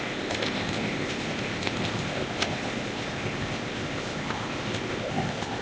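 Steady, even hiss of water from a mountain stream and falling rain, with a few faint ticks, the sharpest a little over two and a half seconds in.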